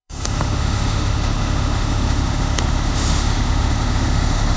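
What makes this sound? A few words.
truck engine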